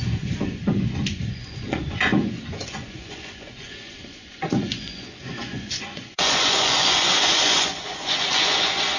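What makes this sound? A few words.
cutting torch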